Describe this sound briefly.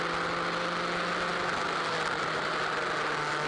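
Vintage West Bend two-stroke kart engine running at speed, heard onboard the rear-engine kart. The revs rise a little early on.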